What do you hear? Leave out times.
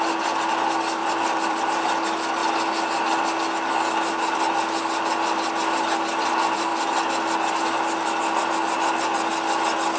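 Lathe running with a fine hand file rasping against the spinning metal pulley in quick, evenly repeated strokes. The file is knocking the cusps off the turned grooves of the crown until the layout blue just disappears, bringing the surface to size.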